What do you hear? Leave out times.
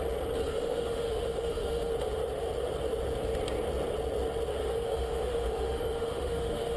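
Steady rush of wind and road noise picked up by a bike-mounted camera riding at speed along a road.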